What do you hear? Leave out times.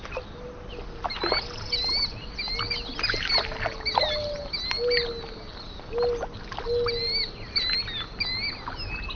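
A chorus of birds calling and singing: many short high chirps and trills.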